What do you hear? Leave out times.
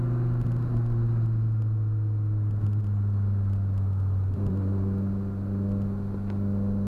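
Nissan 200SX S13's turbocharged CA18DET four-cylinder engine, heard from inside the cabin, through a custom 3-inch exhaust.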